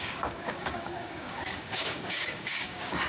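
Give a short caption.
Metallic clicks, knocks and short scrapes from a fan heater's coiled-wire heating element frame being handled and worked with a screwdriver at its thermal cutout contacts.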